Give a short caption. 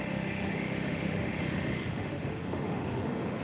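Motorcycle engine running as the bike is ridden along the road.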